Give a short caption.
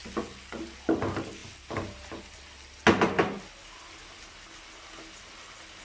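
Chicken and pork pieces sizzling in oil in a nonstick frying pan, stirred with a wooden spatula.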